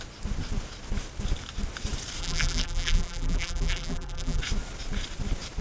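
Giant anteater clawing at the bark of a pequi tree trunk while trying to climb it, a behaviour used to mark territory: a run of short, irregular scratches, thickest in the middle, over low, irregular thumping.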